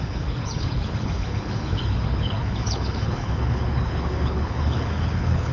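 Steady low rumble of background ambience with a few faint, short high chirps scattered through it.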